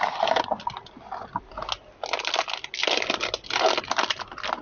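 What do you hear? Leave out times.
Small cardboard box being handled and opened.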